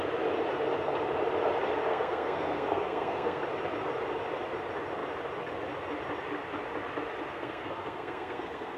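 Steam-hauled passenger train, led by a class 19D steam locomotive, running in the distance: a steady rumble of the train on the rails that slowly fades as it draws away.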